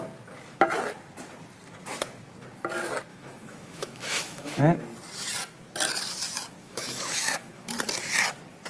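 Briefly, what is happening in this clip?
A mason's trowel scraping and slapping wet mortar onto a plaster wall in a string of short, irregular strokes, loading a patch of the base coat.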